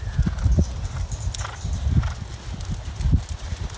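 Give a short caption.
Hoofbeats on a dirt arena as a horse lopes alongside a trotting bison: soft, irregular thuds.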